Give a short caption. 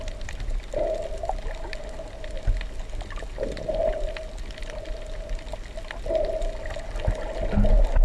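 Muffled underwater water noise picked up by a camera in its housing.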